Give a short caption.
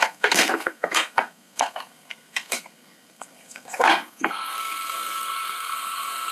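Grizzly band saw running with a steady hum and hiss as it cuts a notch in a plywood panel, in three stretches that start and stop abruptly. Between them come a few sharp knocks of wood being handled.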